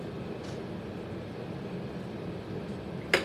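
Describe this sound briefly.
Electric potter's wheel running with a low steady hum while a trimming tool scrapes excess clay from the foot of a bowl. A few light clicks come through.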